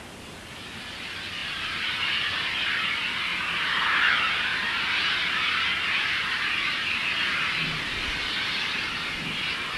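Steam locomotive working a train, heard from a distance as a steady rushing hiss of steam that builds over the first couple of seconds and swells twice.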